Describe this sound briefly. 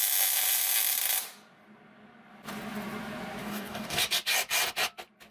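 Cordless drill boring holes up through the steel of a car's rear torque box, running in many short stop-start bursts of grinding as the bit cuts and is eased off.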